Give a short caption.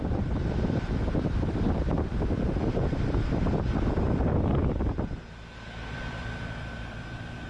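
Outdoor unit of a 2002 Lennox Merit 10 SEER 1.5-ton heat pump starting up in cool mode.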